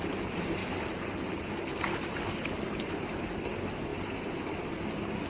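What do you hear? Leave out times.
Steady rush of pond water with small splashes and ticks as a crowd of ornamental carp churn the surface at the pond's edge.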